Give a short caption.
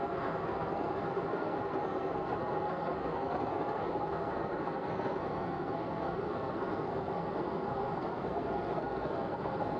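Steady in-flight cockpit noise of a Colomban Cri-Cri jet.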